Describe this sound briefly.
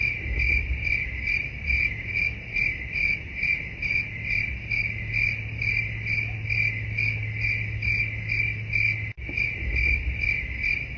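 Crickets chirping in a steady, rapid pulsing rhythm over a low hum.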